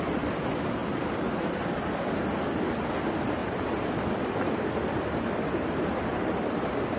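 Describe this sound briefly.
Steady rush of a stream flowing over rock, an unbroken noise with a constant high hiss above it.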